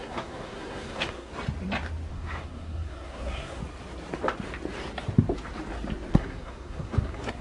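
Footsteps and small scattered clicks and knocks of people moving through a cluttered basement, faint, with a low background rumble.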